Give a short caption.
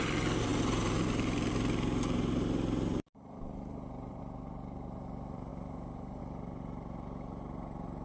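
Single-cylinder diesel engine of a two-wheel walking tractor (patpat) running steadily as it pulls a loaded trailer through mud.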